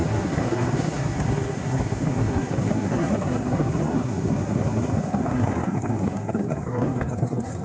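Motorcycle running at riding speed along a dirt track, its engine rumble mixed with a steady rush of wind on the microphone, dying down near the end.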